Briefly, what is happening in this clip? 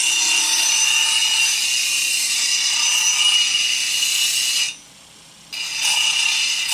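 Motor-driven grinding stone wheel grinding a steel blade: a harsh grinding hiss with a steady high whine. It cuts off and starts again several times as the blade is lifted and pressed back.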